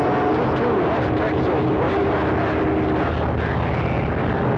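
Stryker CB radio receiving a crowded channel: a loud, steady rush of static with several held whistling tones and a few wavering ones, the squeal heard when several stations key up over each other. One of the tones drops out under half a second in and the tones shift again past the middle.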